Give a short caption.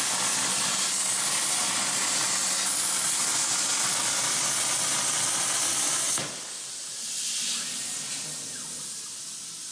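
CNC plasma torch cutting steel plate: the plasma arc's loud, steady hiss.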